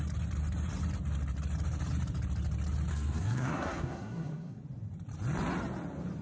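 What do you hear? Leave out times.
Cigarette go-fast speedboat engines.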